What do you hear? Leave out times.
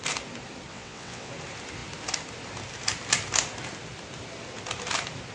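A plastic 3x3 Rubik's cube being turned quickly by hand: irregular sharp clicks of the layers turning and snapping into place, often in quick runs of several.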